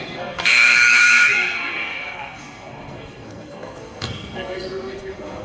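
A basketball game's stoppage signal sounds once, about half a second in: a loud, steady, shrill tone lasting about a second that rings out in the gym. A single knock follows a few seconds later.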